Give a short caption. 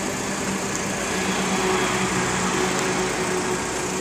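Street traffic: vehicle engines running with a steady low hum over road noise, a tanker truck among the vehicles.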